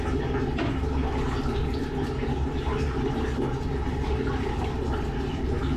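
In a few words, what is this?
water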